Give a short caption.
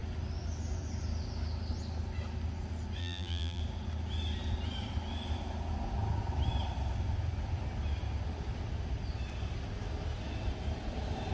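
Steady low background rumble.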